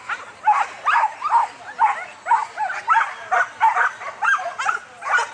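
Flyball dogs barking over and over, a fast string of sharp, excited barks at about two to three a second, some overlapping.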